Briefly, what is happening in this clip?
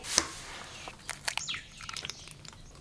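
Kitchen clatter: scattered clicks and knocks of utensils and dishes.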